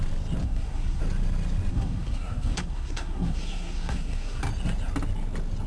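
Car engine and road rumble heard from inside the cabin while driving, a steady low drone, with a few sharp clicks scattered through it.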